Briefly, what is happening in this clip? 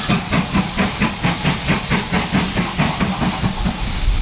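Steam locomotive approaching under power. A rising hiss of steam comes first.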